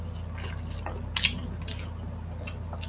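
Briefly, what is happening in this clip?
Close-miked wet eating sounds: lips smacking and sucking sauce off spicy chicken feet and fingers, with chewing, in scattered short wet clicks and smacks over a steady low hum.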